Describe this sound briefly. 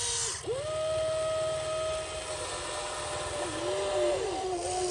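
A Huina RC excavator's electric motors and gearboxes whine as it works its boom, arm and bucket. Each movement is a steady whine that rises in pitch as it starts and sags as it stops, changing note from one movement to the next, with brief pauses between.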